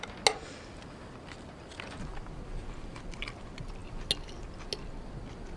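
Forks clinking against dinner plates three times, sharp with a short ring, among faint chewing. From about two seconds in, a low rumble comes up underneath.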